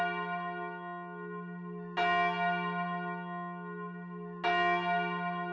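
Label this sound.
church bell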